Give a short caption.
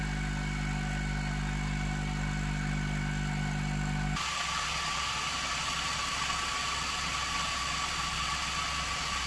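Laser engraver running while its 30 W LT-K30 diode laser cuts through a 20 mm wooden strip: a steady hiss of the air assist and fans with a held whine.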